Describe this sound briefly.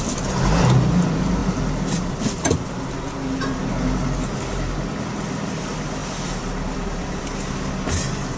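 A car driving on a road, heard from inside the cabin: engine and tyre noise throughout.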